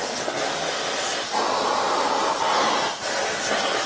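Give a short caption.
CNC plasma cutter torch cutting 14-gauge sheet steel at 30 PSI of air: a loud, continuous hiss and crackle of the plasma arc and air jet, swelling and easing as the torch traces the pattern.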